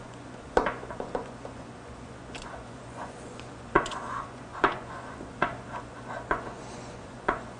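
Irregular light clicks and taps of a brake hose's metal banjo fitting and bolt being handled and fitted against a motorcycle front brake master cylinder, with quiet rubbing between them.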